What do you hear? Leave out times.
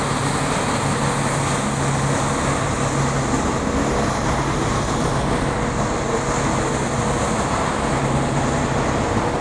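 Steady vehicle engine hum over a constant wash of city street noise.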